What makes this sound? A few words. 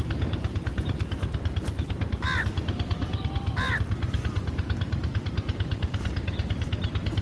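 bird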